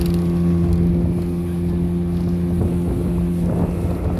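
Speedboat engine running at a steady speed under way, with a deep, even hum and wind buffeting the microphone.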